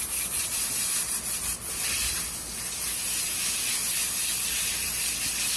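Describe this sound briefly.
Water spraying from a hose nozzle onto a gutted speckled trout, rinsing the blood out of its cavity along the cut backbone: a steady hiss with a few brief dips.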